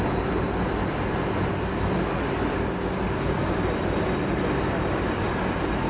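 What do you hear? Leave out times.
Paddle steamer Waverley under way, its triple-expansion steam engine and paddle wheels making a steady low drone with a rushing noise over it.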